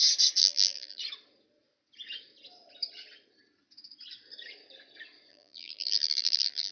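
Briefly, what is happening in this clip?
A cageful of budgerigars chattering and chirping.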